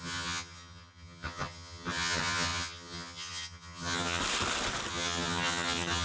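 Clear plastic packaging crinkling and rustling as it is handled in and pulled from a cardboard box, with scattered knocks and scrapes; the crinkling gets denser over the last few seconds.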